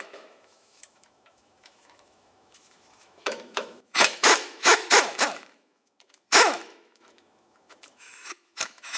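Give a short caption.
Tools at work on the 13 mm bolts of the rear sway bar brackets: a series of short, loud bursts of mechanical noise and clatter.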